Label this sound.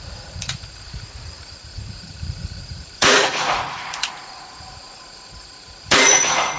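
revolver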